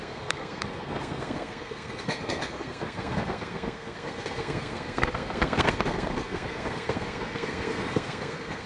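Moving train heard from its open door: a steady rumble and rush of air with irregular sharp clicks and clacks of the wheels running over the track.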